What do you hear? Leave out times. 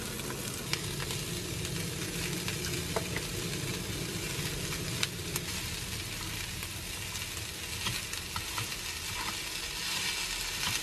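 Chicken-breast kimchi fried rice sizzling in a frying pan as it is stirred.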